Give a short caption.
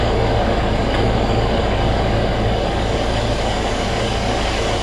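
Grain auger running steadily, lifting grain from the silo up into a bulk bag.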